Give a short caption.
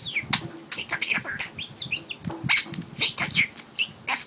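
Pet budgerigar chattering and warbling in quick runs of short chirps, with sharp clicks scattered through.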